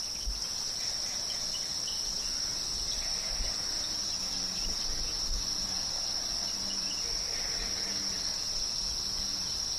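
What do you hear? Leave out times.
A chorus of night insects, most likely crickets, keeping up a continuous high-pitched trill without a break. A few faint, brief sounds come and go beneath it.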